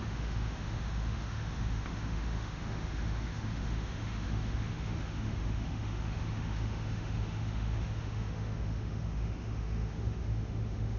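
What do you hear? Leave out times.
Water from a large public fountain splashing steadily into its pool, an even rushing hiss, with a steady low hum underneath.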